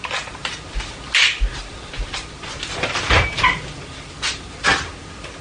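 Kitchen handling noises as a refrigerator door is opened: a few separate sharp knocks and clicks, the loudest about one and a half seconds in, with others around three and a half and five seconds.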